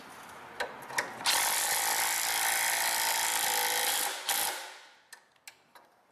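Cordless drill spinning a socket on a long extension, running an exhaust flange bolt down on a new catalytic converter. It whirs steadily for about three seconds and then winds down, with a couple of light metal clicks just before it starts.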